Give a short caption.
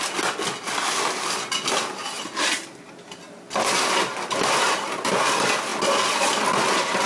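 Metal scoop scraping and clanking against a stainless steel tray as caramel-coated popcorn is stirred and tossed, with the rattle of the popcorn pieces.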